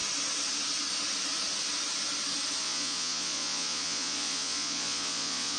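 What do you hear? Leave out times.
Band sawmill cutting lengthwise through an old teak log: a steady high hiss of the band blade in the wood over the even hum of the saw.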